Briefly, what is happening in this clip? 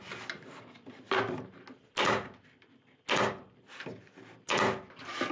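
A pneumatic nail or staple gun firing sharp shots as a thin bent strip is fastened around the edge of a round board.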